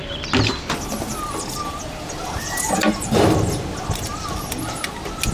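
Light handling knocks of a plastic two-pole wall switch and a screwdriver, the loudest a single sharp click about two and a half seconds in, over a steady background hiss with faint bird chirps.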